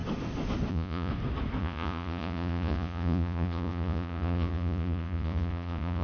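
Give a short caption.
Passenger train running along the track, heard from an open carriage window: a steady rumble with the wheels clattering over the rail joints.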